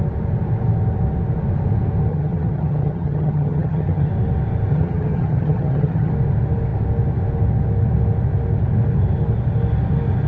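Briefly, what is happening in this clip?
Heavy truck's diesel engine and road noise heard from inside the cab while cruising on the highway, a steady loud low rumble with a faint steady whine.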